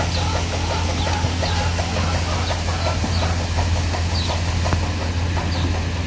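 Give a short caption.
Farmyard chickens clucking.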